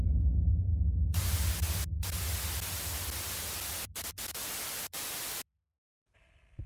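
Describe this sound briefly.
A low boom fades out.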